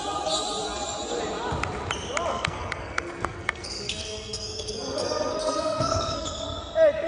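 Basketball game on a hardwood gym floor: a ball bouncing several times in the middle, sneakers squeaking, and players shouting, loudest near the end.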